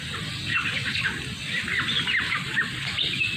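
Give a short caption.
Newborn puppy squeaking: short, high-pitched squeals in quick clusters while it is handled, with faint rustling underneath.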